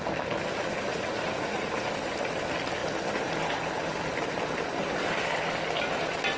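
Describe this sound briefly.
Chicken pieces simmering in a sweet-soy bacem sauce, bubbling steadily, as broccoli florets are tipped into the pot and stirred with a wooden spatula.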